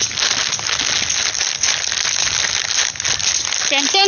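Irregular crinkling and rustling close to the microphone, with many small crackles.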